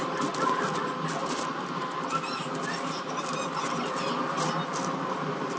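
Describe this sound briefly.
Diamond-painting pen tapping and pressing resin drills onto the sticky canvas: a run of small, irregular clicks and taps over a steady faint hum.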